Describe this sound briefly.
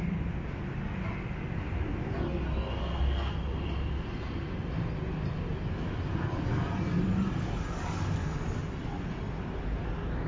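Busy city road traffic: a steady low rumble of engines and tyres, with a few louder swells as vehicles pass.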